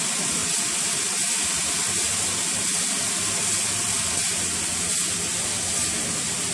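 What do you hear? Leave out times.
Hardware weighing and packing line running: vibratory bowl feeders and conveyors shaking small metal parts such as screws, making a steady, high, hissing metallic rattle.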